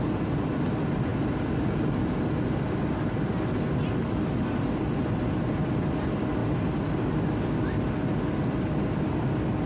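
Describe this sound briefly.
Jet airliner cabin noise during the climb after take-off: a steady, even roar of the turbofan engines and airflow, mostly deep, with a faint steady whine running through it.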